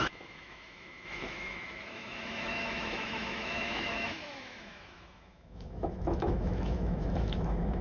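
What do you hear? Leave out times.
Kitchen handling noises from making buttercream: a spatula scraping and stirring in a stainless steel mixing bowl, with knocks and clicks of bowls and utensils on a wooden board.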